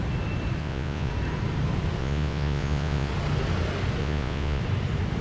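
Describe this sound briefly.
Busy city street traffic heard from the open top deck of a moving double-decker bus: a steady low rumble of engines and road noise, with short horn beeps several times.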